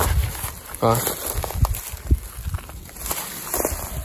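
Footsteps and rustling in dry grass and pine needles, with scattered small clicks and crackles.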